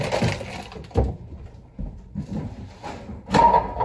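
Kitchen food-prep noises: packaging rustling in the first second, a soft knock a little after, and a louder short sound near the end.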